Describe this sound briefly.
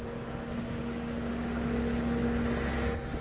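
Bobcat S650 skid steer's Kubota V3307 3.3-litre four-cylinder turbo diesel running steadily, its note shifting a few times.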